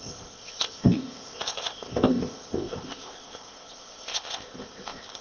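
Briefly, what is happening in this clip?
Scattered clicks and knocks from a handheld camera being handled, over a faint, steady high drone of insects.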